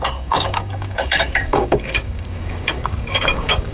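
Caravan breakaway cable and its metal clip being unhooked and handled at a tow hitch: scattered light metallic clicks and taps at an irregular pace.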